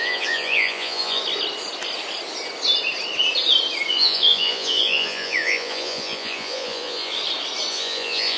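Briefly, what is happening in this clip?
Sparrows chirping in quick, scattered runs over a steady high insect buzz.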